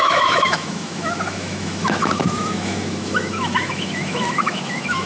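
Poultry calling: a rattly call in the first second, then faint scattered short clucks later on. A few light knocks come about two seconds in.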